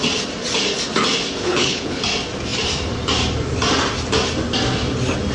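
Steel kitchen knife scraping sugar paste off a wooden mould and a metal tray in repeated short strokes; a low rumble comes in about halfway.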